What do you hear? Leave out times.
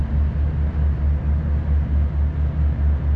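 Ship diesel engines running with a steady low hum as the bunkering tanker manoeuvres away alongside.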